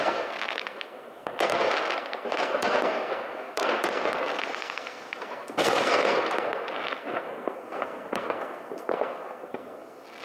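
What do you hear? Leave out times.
Fireworks and firecrackers going off in a continuous barrage.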